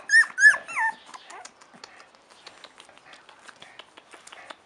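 Four-week-old chow chow puppies whimpering: a few short, squeaky whines in the first second or so, each bending in pitch. After that only faint clicks and rustling are heard as the litter settles.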